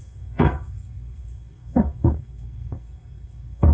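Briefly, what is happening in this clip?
A handful of short, sharp knocks and taps at uneven spacing.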